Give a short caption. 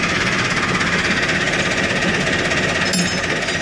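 Tractor's diesel engine idling steadily close by, a rapid, even knocking run.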